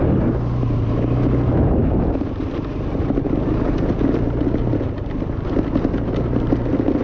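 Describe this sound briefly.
Yamaha Fascino scooter's engine running while being ridden, its note rising and falling several times with the throttle, under steady wind and road noise.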